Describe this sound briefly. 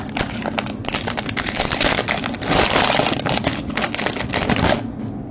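Foil wrapper of a 2019 Bowman Draft jumbo pack being torn open and crinkled by hand.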